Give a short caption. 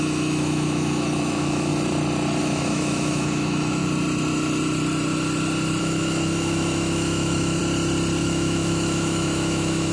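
Motorcycle engine of a tricycle (motorcycle with sidecar) running steadily while riding, over a steady hiss of wind and tyres on the wet road.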